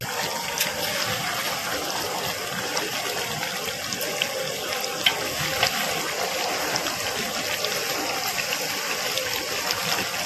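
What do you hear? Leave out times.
Chicken pieces sizzling and bubbling in their own released juices in a large iron karahi, being cooked down until the liquid reduces. A steady hiss with a few faint ticks.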